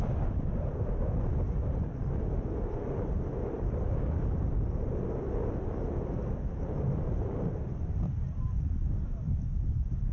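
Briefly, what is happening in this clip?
Wind rushing and buffeting over an action camera's microphone in flight under a tandem paraglider, a loud, steady low roar.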